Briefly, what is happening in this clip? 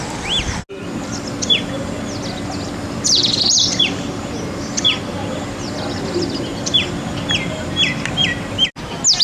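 Male Indian robin calling: short, sharp chirps that fall quickly in pitch, repeated at irregular intervals.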